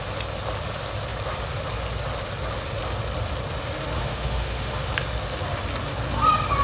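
Steady low roar of a portable gas stove burner under a steaming pot of frog stew, with a faint simmer. There is a light clink about four and a half seconds in and a short scrape near the end.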